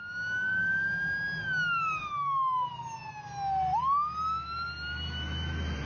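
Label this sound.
fire truck siren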